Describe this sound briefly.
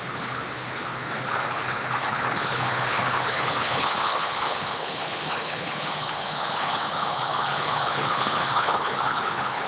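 Motorboat engine running steadily with a low, even hum under a constant rush of water and wind noise.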